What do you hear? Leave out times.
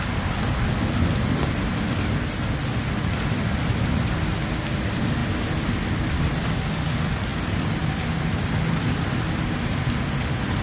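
Steady rain falling.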